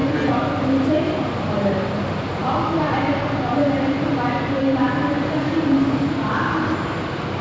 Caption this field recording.
Inside hall 16 of the Düsseldorf trade fair during the DRUPA. Soundwalk through the hall recording the sound of a product presentation in the overall fair ambience with interantional visitors. soundmap nrw - social ambiences and topographic field recordings